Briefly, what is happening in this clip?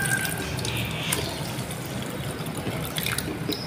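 Nitric acid solution pouring faintly from a glass beaker into a paper filter.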